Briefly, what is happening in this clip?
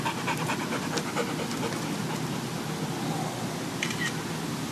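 Golden retriever panting steadily with its mouth open, close to the microphone.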